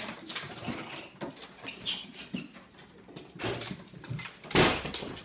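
Irregular knocks, rustling and clatter, with one loud thump about five seconds in.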